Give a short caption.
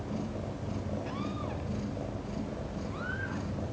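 Mother cat purring steadily while her newborn kittens nurse.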